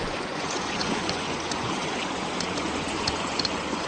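Small mountain creek rushing steadily over rocks and a log riffle, with a short knock right at the start and a few faint ticks.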